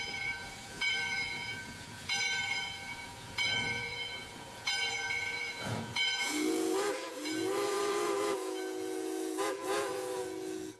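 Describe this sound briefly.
Steam locomotive No. 40, a 2-8-2, getting under way.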